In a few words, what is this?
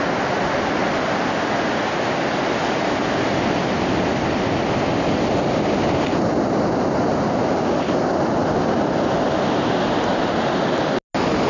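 surf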